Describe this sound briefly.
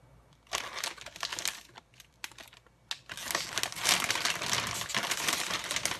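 Whole dried pollack (hwangtae) being broken and torn apart by hand, its dry, brittle flesh and skin crackling and tearing in irregular bursts.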